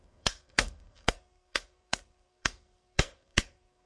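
A heavy pot whacked down again and again on a chicken breast sealed in a plastic bag, pounding it flat: about nine sharp thuds, roughly two a second.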